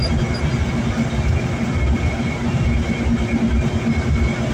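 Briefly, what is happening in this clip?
Road and engine noise heard inside a car moving at highway speed: a steady low rumble with a constant hum.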